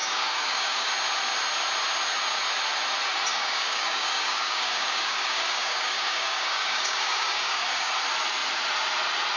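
A machine running steadily and loudly: an even, high-pitched rushing noise from its motor, with a faint click about every three and a half seconds.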